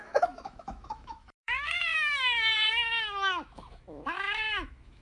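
Cats meowing: a few short, quick cries, then after a brief break a long drawn-out meow of about two seconds that rises and falls in pitch, followed by a shorter second meow.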